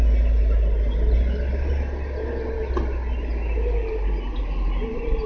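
Steady low outdoor rumble, with faint high chirps and a single sharp click about two and a half seconds in.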